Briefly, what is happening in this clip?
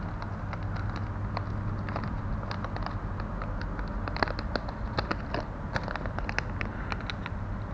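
Small plastic bags holding LED strips crinkling and rustling as they are handled, in scattered faint crackles and clicks that come in clusters.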